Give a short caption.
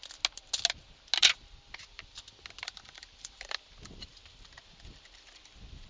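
Woodworking on a boat.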